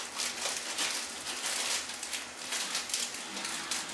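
Quick, irregular light clicks and scrapes of small metal parts as the stuck needle seat is worked out of a 33mm Mikuni carburetor body by hand.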